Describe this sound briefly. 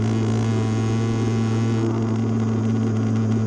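80cc motor bike engine running while riding.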